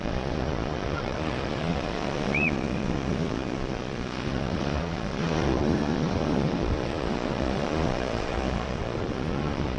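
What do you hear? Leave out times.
Small surf breaking and washing up on a sandy beach, a steady rush of water, with wind buffeting the microphone.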